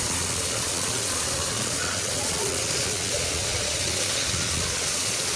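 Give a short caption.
Steady rushing hiss of water from spraying garden fountains and a waterfall, with faint voices of people here and there.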